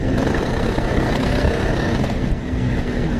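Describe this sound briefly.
Two-stroke Vespa scooter engine heard from the rider's seat while under way, its pitch climbing and dropping several times as it is revved up and backed off.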